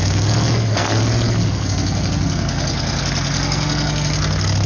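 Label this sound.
jeep engine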